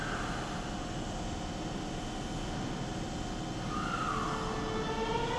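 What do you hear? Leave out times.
Hanshin 5500 series 'Jet Car' commuter train standing at the platform.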